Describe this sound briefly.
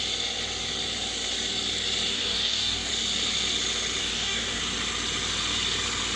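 Ford 6610 tractor's four-cylinder diesel engine working steadily while pulling a Pöttinger Novacat disc mower through grass.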